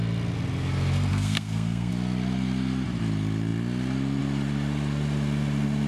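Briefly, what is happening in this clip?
ATV engine running at steady throttle, its pitch holding level.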